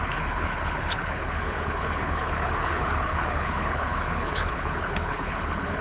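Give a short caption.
2002 Chevrolet Silverado K3500's V8 engine idling steadily.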